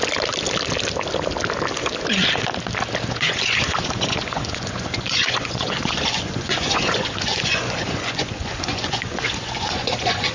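Coconut milk poured into a pot of chicken curry, which then bubbles and pops irregularly as it simmers in an iron kadai over a wood fire.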